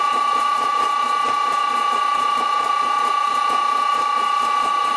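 Lathe's electric motor driven by an old Allen-Bradley VFD at 60 Hz, giving off a loud, steady, high-pitched whine with several fainter steady tones above it: the VFD noise the owner calls horrible sounding.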